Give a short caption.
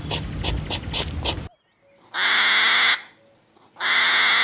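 Hedgehog sounds: a few short high chirps.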